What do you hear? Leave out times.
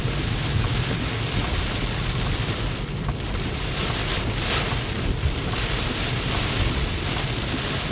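Heavy rain pelting the roof and windshield of a moving car, heard from inside the cabin as a steady dense patter. Under it runs a constant low rumble from the car on the wet road.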